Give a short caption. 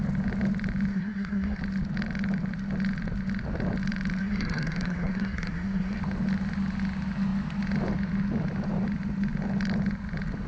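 Ride noise of a bicycle on a paved road, heard from a camera mounted on the bike: a steady low hum and rushing noise from tyres and wind, with frequent small clicks and rattles as the bike goes over bumps.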